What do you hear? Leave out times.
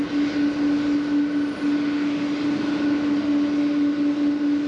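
A loud, steady mechanical drone: one low hum with a fast flutter in it, a few fainter steady tones above, and an even haze of noise underneath.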